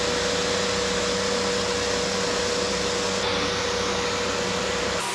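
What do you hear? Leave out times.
Steady background hiss with a faint constant hum.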